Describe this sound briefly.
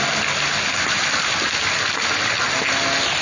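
Tiered garden fountain's water falling and splashing into its pool, a steady, even hiss.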